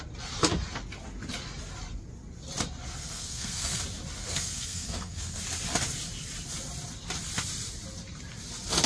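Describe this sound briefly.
Overgrown grass and weeds rustling and crackling as they are pulled up and gathered by hand, with many short snaps and knocks scattered throughout.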